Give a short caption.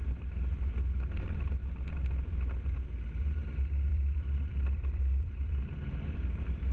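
KTM 1190 Adventure's V-twin engine running at steady revs, pulling the bike uphill on a gravel track, under a heavy low rumble on the bike-mounted camera. A few brief knocks from bumps in the track.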